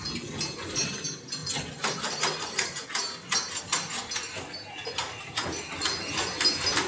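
Kiddie ride train running on its small circular rail track, with a quick, even clicking of about four clicks a second from about one and a half seconds in, over a busy hubbub of voices.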